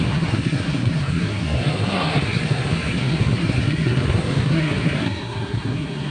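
Engines of many motor scooters running in slow, crowded traffic, a dense low rumble, with scattered voices. A little over four and a half seconds in, the sound drops and becomes quieter.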